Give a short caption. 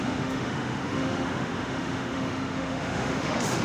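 Roll-off dumpster trailer's hydraulic lift running steadily as the rams tilt the loaded dumpster up to dump.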